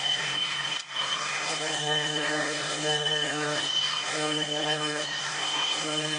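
Random orbital sander running steadily as 240-grit paper is worked over laser-cut plywood to remove burn marks: a steady motor hum and high whine over the hiss of the pad on the wood, its tone dipping briefly a few times as the pad moves and bears down.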